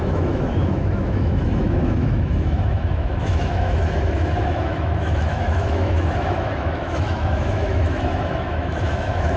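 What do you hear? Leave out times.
Arena PA system playing the soundtrack of a pregame intro video, loud and continuous with a heavy, steady bass, heard in a large indoor arena.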